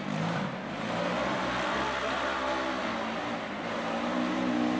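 Off-road UTV race engine running hard, its pitch climbing near the end as it revs up.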